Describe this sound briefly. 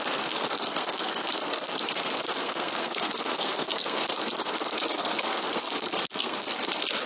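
Light rain falling into a puddle on a gravel path: a faint, steady patter of many small drops.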